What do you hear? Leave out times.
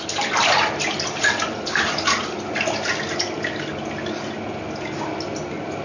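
Water splashing and dripping in a bathroom sink as a baby monkey is washed in it by hand, in quick irregular splashes.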